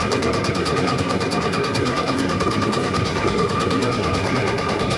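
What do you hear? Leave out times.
Brother BP3600 embroidery machine sewing steadily at a fast, even stitch rate over a steady motor whine. It is running the tack-down line that fixes the patchwork fabric to the stabiliser in the hoop.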